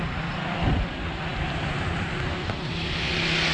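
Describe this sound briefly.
Motor traffic on a road.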